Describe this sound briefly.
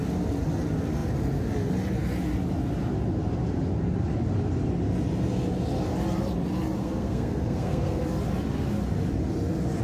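A pack of sprintcar V8 engines running loud and continuous, several engine notes overlapping, their pitch wavering up and down as the cars race around the track.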